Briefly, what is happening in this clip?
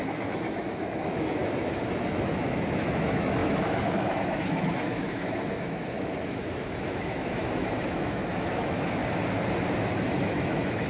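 Freight train of autorack cars rolling past close by: steel wheels running on the rails in a steady, continuous noise that swells and eases slightly.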